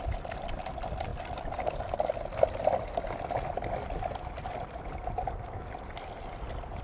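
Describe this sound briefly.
Water pouring steadily from two plastic bottles into a plastic bottle funnel, a continuous trickling splash, with a few sharp clicks along the way.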